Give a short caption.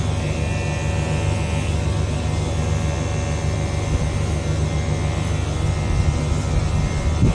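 Cordless electric hair clipper running with a steady low hum as it trims the short hair at the nape of the neck.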